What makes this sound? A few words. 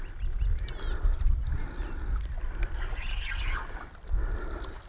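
fish splash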